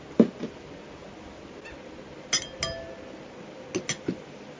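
A glass soju bottle is set down on the table with a knock about half a second in. About two seconds later come two clinks of tableware that ring briefly, and near the end three quick clicks.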